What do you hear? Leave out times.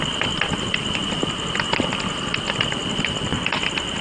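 Wood campfire crackling.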